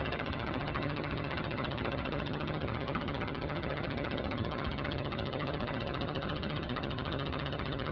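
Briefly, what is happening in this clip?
Fiat 640 tractor's four-cylinder diesel engine running steadily at idle, heard close up at the open engine bay, with the rapid, even knock of a diesel.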